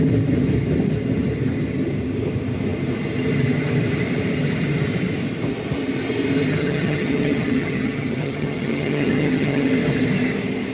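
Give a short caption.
ÖBB class 1144 electric locomotive pulling away, its traction-motor cooling blowers running with a steady whirring hum.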